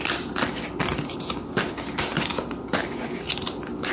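Tarot cards being shuffled and handled by hand: a series of faint, irregular flicks and clicks as the cards slide and tap against each other.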